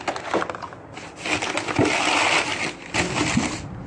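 Clear plastic blister packs crinkling and crackling as they are handled and set down on a concrete floor. A few sharp knocks come early on; a denser stretch of crinkling with knocks runs through the middle and second half.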